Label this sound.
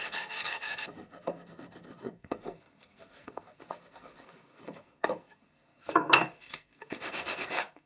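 belt sander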